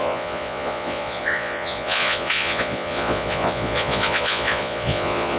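Steady high insect drone over a grassy field, broken by sharp cracks of airsoft gunfire: two loud ones about one and a half seconds in, then a quick cluster of lighter ones a couple of seconds later.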